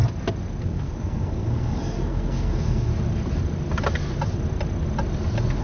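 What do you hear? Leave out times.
Car driving at town speed, heard from inside the cabin: a steady low rumble of engine and tyres, with a few faint clicks.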